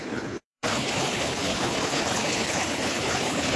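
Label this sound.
rushing water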